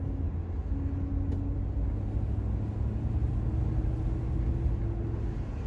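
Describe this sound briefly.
Car engine and road rumble heard from inside the cabin while driving, a steady low drone whose engine note rises and shifts in pitch as the car speeds up and changes gear.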